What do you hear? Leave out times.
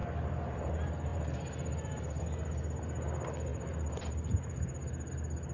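An insect trilling steadily in a high, even, fast-pulsing note, over a steady low rumble.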